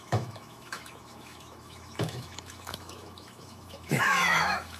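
Sipping a fizzy chocolate soda from a plastic cup: a few small wet sips and swallows, then a short groan about four seconds in at the horrible taste.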